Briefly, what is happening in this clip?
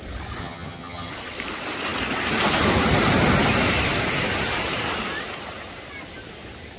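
Sea surf washing up a beach.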